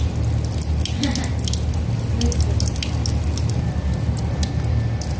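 Thin stream of water running from a tap, with many irregular drips and splashes as a cat laps at the stream and paws through it, over a steady low hum.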